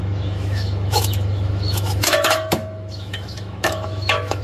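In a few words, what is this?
hum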